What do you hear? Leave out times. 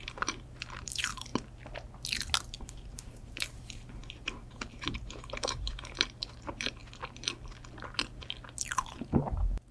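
Close-miked chewing of chocolate mousse cake: many small mouth clicks and smacks.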